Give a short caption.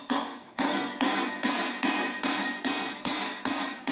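Hammer with a rounded face striking a steel rivet cold on an anvil, peening over the pivot rivet of a pair of forged calipers.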